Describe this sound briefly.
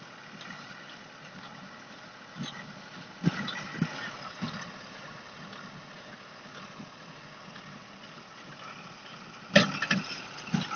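Tractor engine running steadily at a distance while pulling a small square baler in a hay field.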